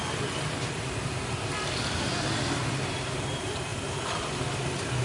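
Steady low rumble with an even hiss over it: street and traffic noise around a deep-frying food stall, with no distinct separate events.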